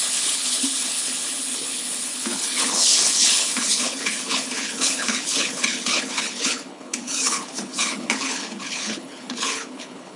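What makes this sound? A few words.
sizzling water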